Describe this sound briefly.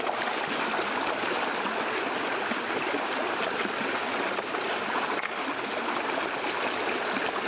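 Shallow stream running over rocks, a steady rushing of water, with a few brief splashes as stones are moved in the water.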